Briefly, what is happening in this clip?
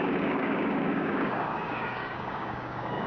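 Piston-engined propeller aircraft droning steadily in flight.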